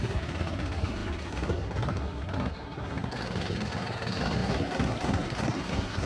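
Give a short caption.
Tractor engine running steadily while the tractor drives, with rattles from the machine.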